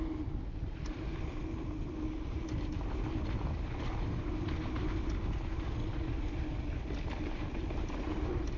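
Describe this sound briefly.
Mountain bike riding down a dirt trail, heard from a chest-mounted action camera. Wind rumbles on the microphone over tyre noise, with frequent clicks and rattles of the bike over bumps and a steady buzz throughout.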